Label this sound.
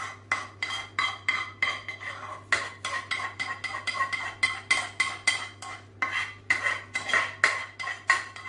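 spoon and pan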